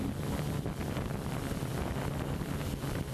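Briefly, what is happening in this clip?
Mikrokopter multirotor's electric motors and propellers running with a steady drone whose pitch shifts a few times as the throttle changes, buried in heavy wind noise on the onboard camera's microphone.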